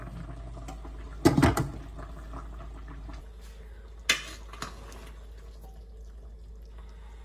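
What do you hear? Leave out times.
Cooking utensils working in pots: a rice paddle scooping cooked rice from a metal pot and a ladle serving curry into a bowl. Scattered sharp knocks and clinks of the utensils against the pots come in small clusters over a steady low hum.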